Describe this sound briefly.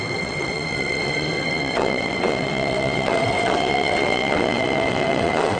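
JR Kyushu 817 series electric train pulling out and accelerating.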